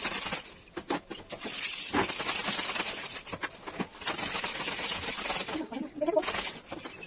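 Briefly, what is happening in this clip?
Clothes being washed by hand in plastic buckets: wet cloth squelching and being squeezed, with water splashing and dripping in uneven spells.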